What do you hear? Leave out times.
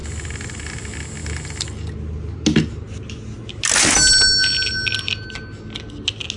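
Hands handling a small plastic toy train and a screwdriver: scattered light clicks and taps.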